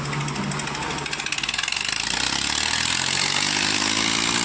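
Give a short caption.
Tractor diesel engines in a tug-of-war pull, the nearest being a Swaraj 855 FE's three-cylinder diesel.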